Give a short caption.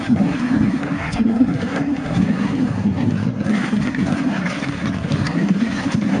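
Steady wind rushing over the microphone of a mountain bike on a fast downhill run, with the bike rattling and knocking now and then over the rough trail.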